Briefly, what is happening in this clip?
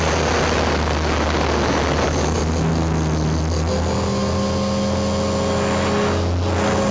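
Onboard sound of a Trex 500 RC helicopter in flight: the rotor and motor make a steady droning hum under rushing wind.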